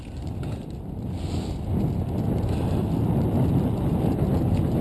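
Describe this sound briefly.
Mountain bike ride noise: wind buffeting the on-board camera's microphone mixed with tyres rolling over a dry dirt trail.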